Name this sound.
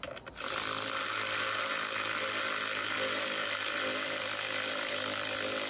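power drill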